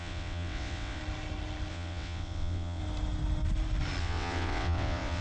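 SAB Goblin 380 electric RC helicopter in flight: a steady whine from its motor and spinning rotors, swelling into a louder whoosh of rotor noise about four to five seconds in as it manoeuvres.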